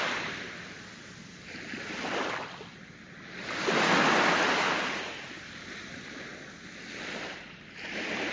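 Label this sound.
ocean waves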